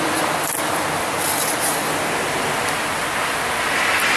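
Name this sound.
traffic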